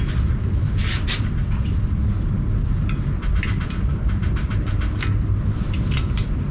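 Scattered light metallic clicks and clinks as parts are handled at the cam-gear end of a Honda D-series engine, over a steady low hum.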